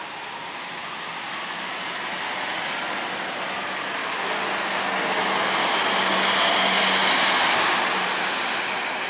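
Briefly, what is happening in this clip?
Scania K230UB single-deck diesel city bus pulling away and driving off amid road traffic, its engine a steady low drone under tyre and traffic noise.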